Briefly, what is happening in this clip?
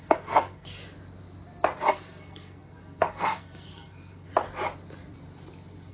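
Plastic dough scraper chopping a rope of dough into small pieces, striking the tabletop as it cuts.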